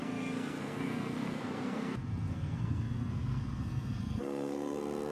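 Busy city street traffic: cars and motorcycles running past. The sound changes abruptly twice, and near the end a steady engine drone takes over.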